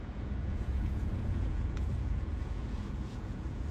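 Low, steady rumble of a car heard from inside its cabin, a little louder for the first couple of seconds, with a faint click about two seconds in.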